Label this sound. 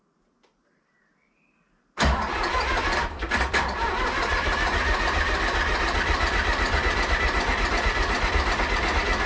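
tractor engine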